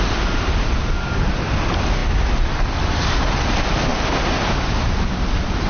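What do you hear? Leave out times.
Ocean surf breaking and washing up on a beach.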